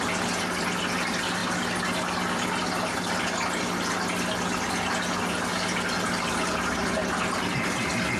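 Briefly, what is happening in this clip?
Aquarium filter and air bubbler running: a steady trickle and bubbling of water over a low steady electric hum.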